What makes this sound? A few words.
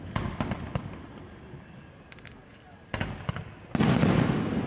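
fireworks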